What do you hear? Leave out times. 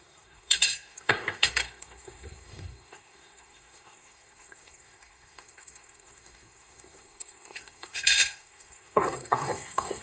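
Chopped garlic and cumin seeds sizzling in hot oil in a frying pan as the tempering roasts.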